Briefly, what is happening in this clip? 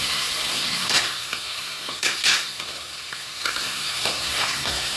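Curry paste and onion sizzling in a hot wok as raw chicken pieces are added and stirred through the sauce.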